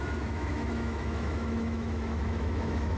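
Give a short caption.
Four diesel locomotives (GE C44-9W, ES44AC and C40-8W, with a trailing EMD SD40-2) working in notch 8, full throttle, with a steady deep drone as they haul a long, heavy oil train up a steep 2% grade.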